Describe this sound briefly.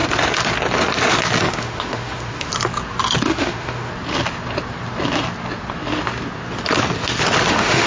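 Foil Lay's potato chip bag crinkling as a hand reaches in, mixed with crisp chips crunching as they are chewed, heard close up through a clip-on lavalier microphone.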